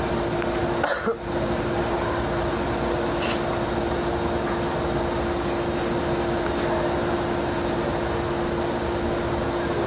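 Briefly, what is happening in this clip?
Semboku 7020-series electric train running between stations, heard from on board: a steady rumble of wheels on rail with a steady hum.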